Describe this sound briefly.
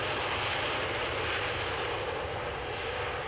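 Boeing 787-8 Dreamliner's Rolls-Royce Trent 1000 engines spooling up to take-off power.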